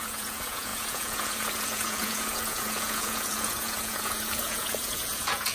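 Flour-and-cornstarch-coated chicken deep-frying in a pan of hot oil, a steady bubbling sizzle. A couple of sharp clicks sound near the end.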